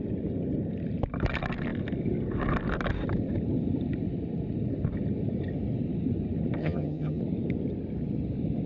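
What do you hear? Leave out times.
Muffled rushing and bubbling of water heard by a submerged camera, a steady low noise.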